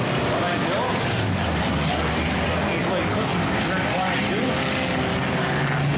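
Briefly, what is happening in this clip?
A pack of enduro stock cars racing, many engines running hard at once. Their pitches rise and fall as the cars lap and pass, making a steady, dense wash of engine noise.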